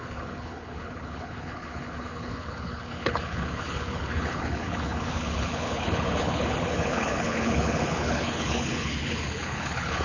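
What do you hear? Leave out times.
Diesel truck engine idling steadily.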